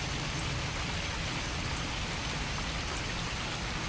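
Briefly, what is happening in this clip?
Rain falling steadily on a pond's surface: a faint, even hiss with scattered small drop ticks.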